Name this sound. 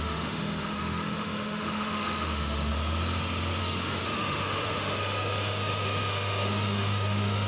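truck engine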